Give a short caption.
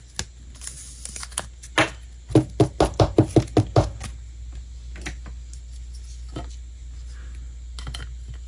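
A trading card being slid into a rigid plastic toploader and the holder being handled, giving scattered plastic clicks and soft rustles.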